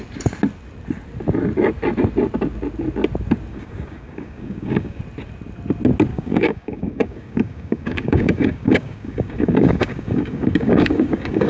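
Plastic trim cover being worked loose from a car's centre console by hand: irregular clicks, knocks and rattles of plastic as its clips let go, sharper and more frequent in the second half.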